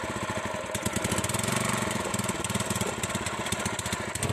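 Small red recoil-start single-cylinder petrol engine on a wooden longtail boat running just after starting, with a steady, rapid firing rhythm. About four and a half seconds in its note turns steadier and a little louder.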